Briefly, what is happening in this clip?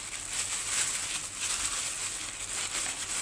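Thin plastic food-handling gloves crinkling and rustling as the hands squeeze and shape mashed potato dough, in irregular soft strokes.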